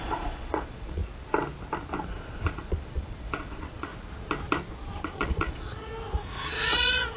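Scattered light clicks and taps, then a cat meowing twice near the end, each call rising and falling in pitch.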